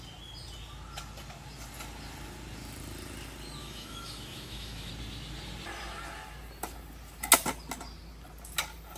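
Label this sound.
stools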